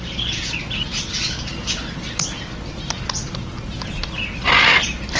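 Cockatoo chirping softly in short, high twitters while being petted, with a louder, rasping call about four and a half seconds in.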